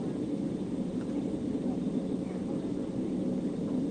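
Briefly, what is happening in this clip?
Steady cabin drone inside an Embraer 195 jet as it taxis.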